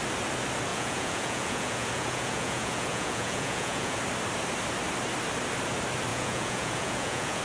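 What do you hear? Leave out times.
Steady rush of slipstream wind and engine noise from a camera mounted on a Formula One racing airplane flying at about 215 mph, with a constant low drone from the small piston engine underneath.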